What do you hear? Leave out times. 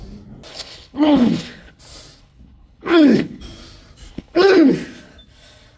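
A person grunting with effort in time with exercise repetitions.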